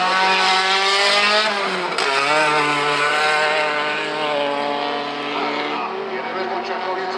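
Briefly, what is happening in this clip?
Several rallycross cars' engines revving hard on a dirt track, their pitch climbing and falling again and again with throttle and gear changes, the sounds of more than one car overlapping.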